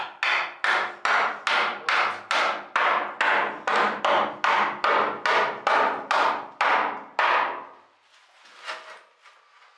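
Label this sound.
hammering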